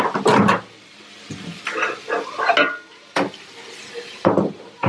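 GE countertop microwave door opened with a run of sharp clacks and knocks, followed by lighter clattering as a dish is handled and taken out.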